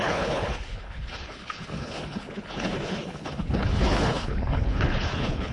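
Skis hissing and scraping on packed, groomed snow, swelling with each carved turn, over wind rushing across an action camera's microphone at skiing speed. The low wind rumble grows louder about two-thirds of the way through.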